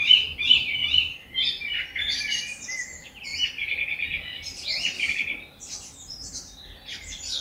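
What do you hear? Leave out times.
Small songbirds singing, several overlapping voices in quick chirps and rapid trills with hardly a break.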